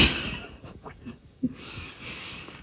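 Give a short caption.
Close, heavy breathing.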